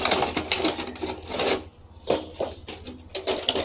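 Cardboard toy box and its clear plastic blister tray being opened by hand: rustling, crackling plastic with quick scrapes and clicks, easing off briefly about two seconds in.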